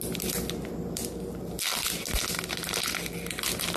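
Foil wrapper of a Pokémon booster pack crinkling and crackling as it is worked at by hand, a pack that is hard to open, with a louder burst of crackling about one and a half seconds in.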